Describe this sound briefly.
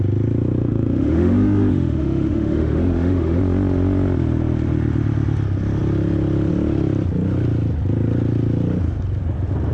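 Honda TRX450R quad's single-cylinder four-stroke engine running as it is ridden over a dirt track, mostly holding steady revs.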